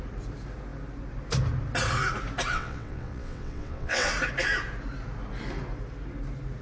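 Two bouts of coughing in a large hall, about two and a half seconds apart, over a steady low rumble.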